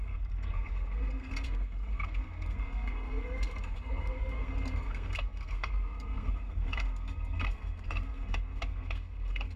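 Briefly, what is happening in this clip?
Rally car's engine heard from inside the stripped, roll-caged cabin, running hard with heavy low rumble and revs rising and falling through the gears, with many sharp clicks and knocks from the road and bodyshell.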